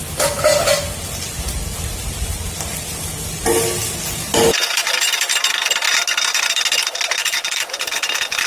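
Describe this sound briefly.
Onion-tomato masala frying in a stainless steel pan, with a couple of soft knocks.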